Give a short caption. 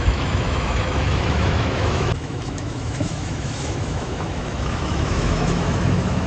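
Street traffic: a steady low rumble of idling and passing motor vehicles.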